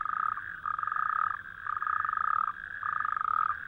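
Male toads calling: a row of trills, each under a second long and about once a second, over a steady chorus of other toads calling further off. It is the males' mating and territorial call, made with the inflated throat sac.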